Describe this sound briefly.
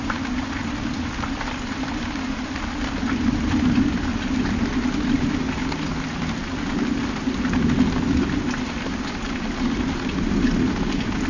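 Steady rain falling on several kinds of garden surfaces.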